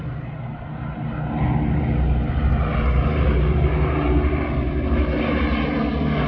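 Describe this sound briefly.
Avro Lancaster bomber's four Rolls-Royce Merlin V12 engines running as it flies in low, growing steadily louder.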